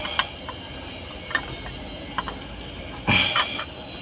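Scattered light metal clicks and knocks from a homemade slide-hammer puller being worked in the injector bore of a Cat 3116 cylinder head to pull a broken injector sleeve. A brief scraping rattle comes about three seconds in, and one sharp knock a second later is the loudest sound.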